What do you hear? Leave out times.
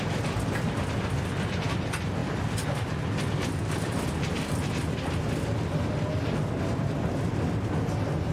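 Tram running along street track, heard from inside the driver's cab.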